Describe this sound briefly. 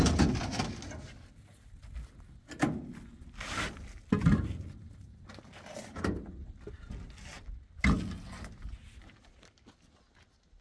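Building blocks being handled and dropped onto one another.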